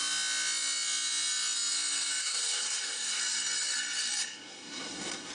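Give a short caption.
Wet tile saw's diamond blade grinding through a glass bottle as the bottle is turned against it: a harsh, gritty scraping over the motor's steady hum.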